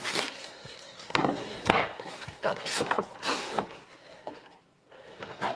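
Clear plastic shrink wrap crinkling as it is stripped from a sealed box of hockey cards, followed by sharp knocks and rustling as the cardboard box and its lid are handled and lifted open.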